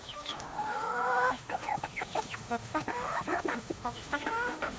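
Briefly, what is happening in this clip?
A flock of backyard hens clucking and calling again and again as they feed, with many quick sharp taps of beaks pecking at food in a metal saucepan.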